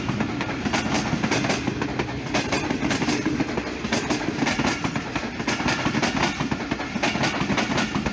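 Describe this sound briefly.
Pakistan Railways diesel locomotive approaching with a rising engine rumble.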